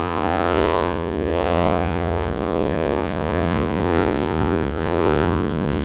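Single-cylinder two-stroke gas engine (Desert Aircraft DA-60) of an 89-inch Slick radio-control aerobatic plane, its pitch swelling up and down about five times as the throttle is worked through 3D manoeuvres.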